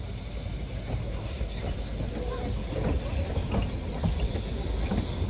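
Mocănița narrow-gauge steam train pulling away, its wagons and coaches rumbling past on the rails. Irregular clicks and clanks of wheels and couplings get louder as the train gathers pace.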